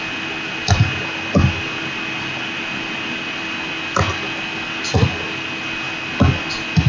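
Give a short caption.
Computer keyboard keys tapped one at a time while typing coordinates: about ten separate sharp clicks, some in quick pairs, spaced unevenly. A faint steady electrical hum runs underneath.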